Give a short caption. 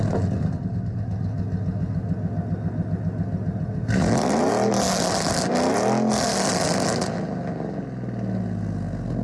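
Exhaust of a 2001 Ford F-150 fitted with long-tube headers.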